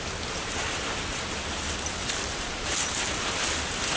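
Mostly faint outdoor background, with a soft rustle of the nylon hammock and mesh bug net being handled about three seconds in.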